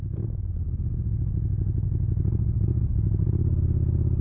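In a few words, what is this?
motorcycle engine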